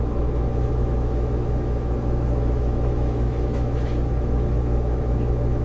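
Whirlpool WRF535SWHZ French-door refrigerator running with a steady low hum, and a couple of faint clicks about four seconds in.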